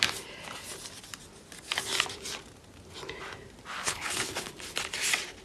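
Paper pages and tags of a handmade journal being turned and handled: faint rustles and soft flicks of paper, a few at a time, with the busiest handling about two seconds in and again from about four to five seconds in.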